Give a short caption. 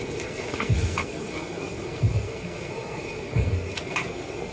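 A metal scoop and spatula scraping and clinking against a large steel tray as fried noodles are scooped out, with a few dull thumps over a steady background hum.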